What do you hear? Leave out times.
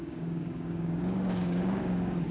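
Ultra4 off-road race buggy's engine running at steady high revs as it drives around on asphalt.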